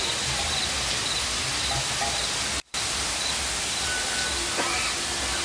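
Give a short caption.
Steady rushing background noise.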